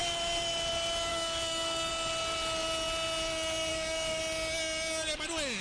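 A radio football commentator's goal call: one long, held shout of 'gooool' on a single high note, dropping in pitch and breaking off near the end, over broadcast crowd noise.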